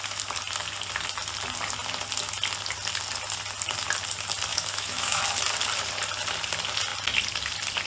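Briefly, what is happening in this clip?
Batter-coated boneless chicken pieces shallow-frying in hot oil in a pan, sizzling with a steady, dense crackle.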